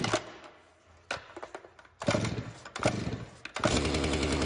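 Stihl MS 462 C two-stroke chainsaw being pull-started with the choke set: a few hard pulls on the starter cord, each with a short burst of engine noise, then it catches a little before the end and runs steadily.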